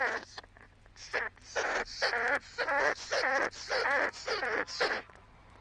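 Squirrel glider calling: a quick series of about a dozen short, wavering calls, roughly two to three a second, stopping about five seconds in.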